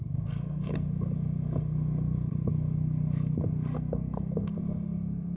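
White football boot's lace being pulled out through its eyelets: short scrapes and clicks of the lace. Under it runs a steady low engine hum, from about half a second in, that shifts slightly higher near the end.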